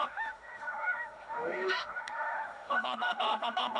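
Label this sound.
snow goose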